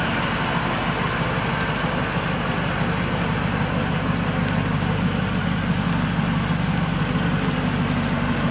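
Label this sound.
truck engine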